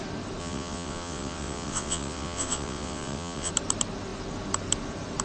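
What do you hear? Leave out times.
Clicking at a computer.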